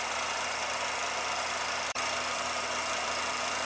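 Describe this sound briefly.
Steady machine running noise, an even whirring hiss with a few constant hum tones. It does not change at all.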